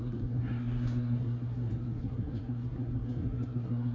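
A steady low hum, with faint rustles and light ticks over it.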